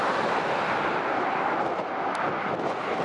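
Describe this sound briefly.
Road traffic on a dual carriageway.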